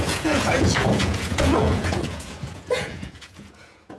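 A person's wordless, breathy vocal sounds, short and broken, with a single thump about one and a half seconds in; the sounds die away over the last second or two.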